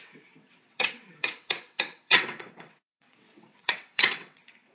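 Small plastic mallet tapping plastic ice blocks on a Don't Break the Ice game board: five sharp taps in quick succession, a pause of about a second and a half, then two more.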